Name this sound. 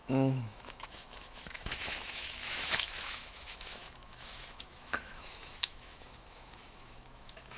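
napkin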